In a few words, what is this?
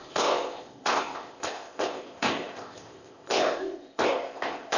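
kick paddle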